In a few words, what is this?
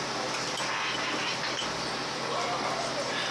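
spoon and glass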